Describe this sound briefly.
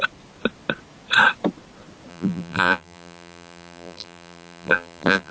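Scattered soft clicks of a phone being handled, with a few short breathy bursts of quiet laughter and breath.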